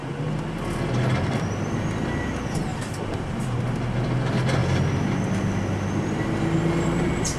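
Nissan Diesel Space Runner RA city bus (ADG-RA273MAN) under way, heard from inside the cabin. A steady diesel engine drone with a whine that rises in pitch near the end, and a few short knocks and rattles.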